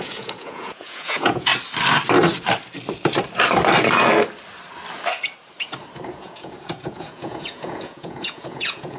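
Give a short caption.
Metal hand tools, pliers and an adjustable wrench, clicking and scraping against the brass compression fitting of a dishwasher's copper water supply line as it is worked loose.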